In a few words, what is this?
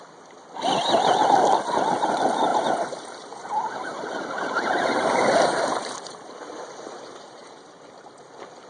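RC truck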